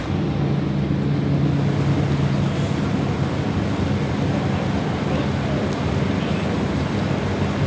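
A vehicle engine running at a steady low speed, a constant low hum over an even rushing road noise.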